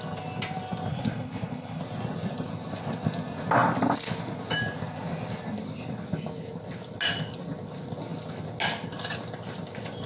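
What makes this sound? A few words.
spoon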